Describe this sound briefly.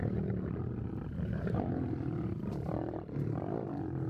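A group of lions growling continuously over a carcass while feeding, the sound of competition over food at a kill.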